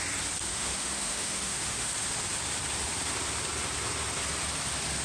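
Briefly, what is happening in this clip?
Heavy rain pouring down in a steady, even hiss: a downpour.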